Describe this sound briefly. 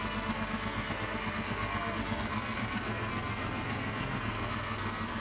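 Terex TA400 articulated dump truck's diesel engine idling steadily.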